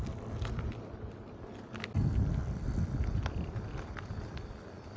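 Wind buffeting the microphone while a fat-tire electric bike is ridden, an uneven low rumble that swells about halfway through. Scattered sharp clicks and rattles sound over it.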